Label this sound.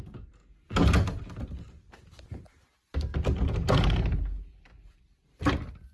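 closet door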